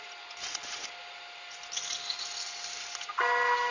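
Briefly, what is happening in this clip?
Welder laying short tacks of weld on car body sheet metal.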